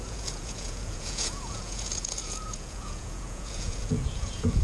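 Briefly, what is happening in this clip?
Plastic cling film being pulled off its roll and wrapped around a metal bar, crinkling in short bursts.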